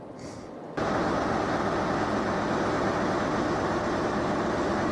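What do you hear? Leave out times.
Class 43 HST power car's diesel engine running loud and steady close by, with a constant low hum.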